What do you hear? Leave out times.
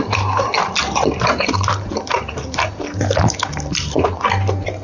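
Close-up eating sounds of yukgaejang soup: several long slurps of broth from a spoon.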